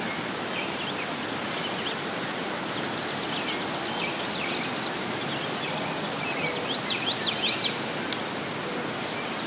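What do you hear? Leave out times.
Several songbirds singing in a marsh.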